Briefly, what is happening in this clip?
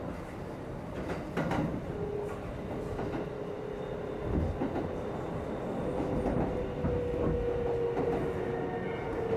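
Running sound of a Kintetsu 5211-series electric train, heard from inside motor car Mo 5212: a steady rumble with motor whine that falls slowly in pitch as the train slows. Occasional sharp knocks come from the wheels crossing rail joints.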